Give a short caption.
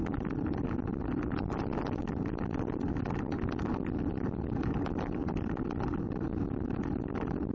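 Steady rushing noise of a mountain bike descending fast on an asphalt road: wind on the camera microphone and tyre rumble, with scattered rattling clicks from the bike.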